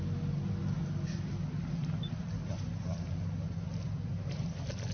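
Steady low engine hum, like a motor running at an even idle, with a few faint crisp rustles over it.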